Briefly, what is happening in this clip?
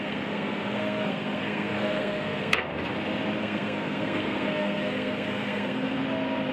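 2005 Volvo EC240BLC hydraulic excavator's diesel engine running steadily while its hydraulics move the boom, stick and thumbed bucket.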